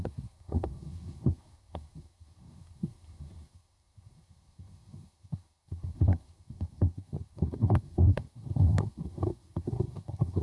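Irregular low rumbling and thumping buffeting the microphone, with a few sharp clicks, quieter for a moment about halfway through and then denser.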